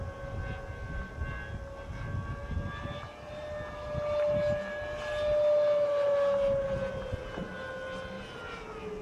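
Electric ducted fan of a 70 mm model jet whining steadily in flight. It grows louder about halfway through, then drops in pitch near the end as the jet passes and moves away.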